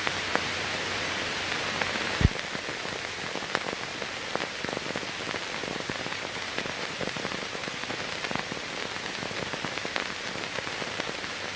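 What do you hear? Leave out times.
Steady hiss with scattered clicks and pops, the surface noise of a silent archive film transfer with no recorded sound.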